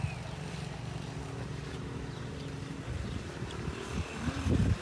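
A motor engine droning steadily, with a few low thumps about four and a half seconds in.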